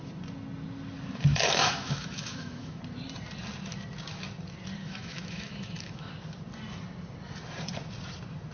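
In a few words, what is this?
binocular case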